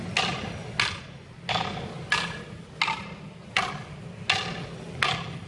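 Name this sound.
fighting sticks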